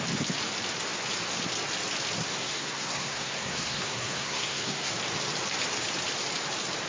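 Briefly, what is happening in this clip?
Heavy squall-line rain pouring down steadily, an even hiss of rain on the ground and surfaces.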